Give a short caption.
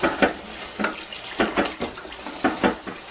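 Kitchen faucet running onto broccoli florets in a metal colander in the sink, with hands stirring and rinsing the florets, adding scattered clicks and splashes.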